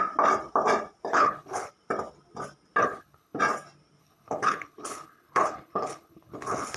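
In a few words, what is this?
spatula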